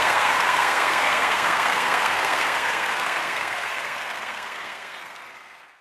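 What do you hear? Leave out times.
Large audience applauding.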